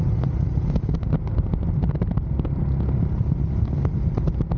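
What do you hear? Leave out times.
Royal Enfield Scram 411's single-cylinder engine running at road speed, with wind rushing over the microphone: a steady low rumble, with a few brief hissing swells of wind.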